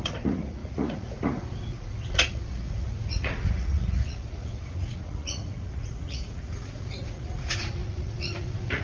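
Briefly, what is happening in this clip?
Hand screwdriver driving in the screws that hold the fuel tank onto a 2.5 hp Mariner two-stroke outboard.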